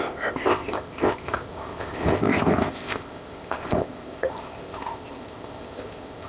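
Close-miked eating sounds: chewing a mouthful, then a longer slurp of broth about two and a half seconds in, followed by a couple of sharp clicks just after.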